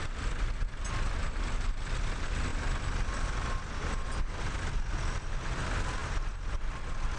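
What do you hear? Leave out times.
Tractor engines running, a steady low rumble.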